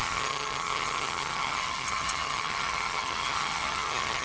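Woodworking machine in the shop running steadily with a high whine, dropping away right at the end.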